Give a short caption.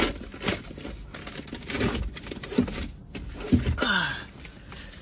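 Low rumble inside a stopped car's cabin, with scattered rustles and clicks and a few short, faint vocal sounds.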